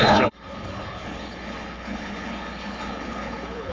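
A play-by-play commentator's voice cuts off suddenly about half a second in. After that there is faint basketball arena sound: a low crowd murmur, with the ball being dribbled on the court.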